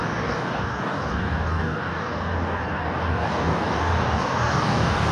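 Steady road traffic noise from cars passing on a wide multi-lane road below, a hum of engines and tyres with a low rumble that swells about halfway through.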